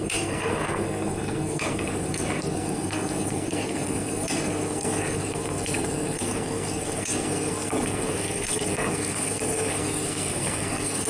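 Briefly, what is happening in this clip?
Sun-dried aval vadagam (flattened-rice fritters) deep-frying in hot oil in a nonstick kadai, with a steady sizzle. A ladle stirs them, and scattered sharp clicks are heard throughout.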